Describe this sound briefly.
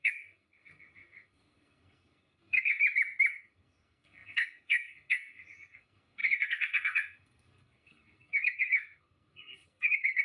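Yellow-vented bulbul (trucukan) calling: about a dozen short, bubbly phrases, each a quick run of notes.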